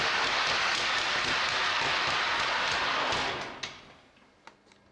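Rubber-band-powered aerotrain model's propeller whirring as it runs down the guide-rail track, with scattered light knocks. The sound dies away about three and a half seconds in as the model reaches the end of the track, leaving only a few faint clicks.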